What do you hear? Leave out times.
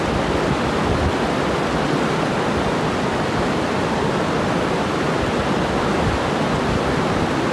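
Shallow, rocky river rushing over stones and through small rapids: a steady, even rush of water.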